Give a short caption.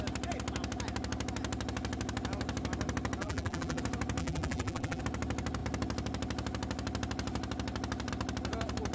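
Diesel engine of a wooden river motor boat (bhutbhuti) running steadily at cruising speed, a loud rapid even chug that does not change.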